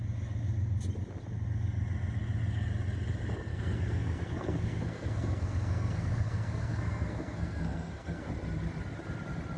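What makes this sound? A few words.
diesel locomotive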